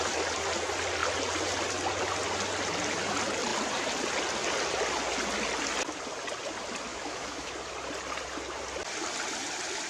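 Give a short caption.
Shallow stream running over rocks.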